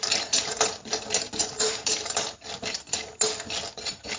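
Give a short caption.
A metal spoon stirring and scraping almonds around a steel kadhai of hot ghee.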